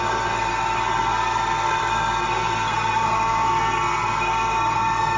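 Hydraulic drive of a compact core drilling rig running steadily, its load-sensing variable displacement pump sitting at standby with no flow. A steady whine made of several even tones, one standing out above the rest, with no change in pitch.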